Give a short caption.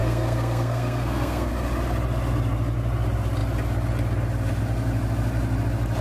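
Diesel engines of crawler excavators running steadily as they dig pond mud, a constant low drone with no breaks.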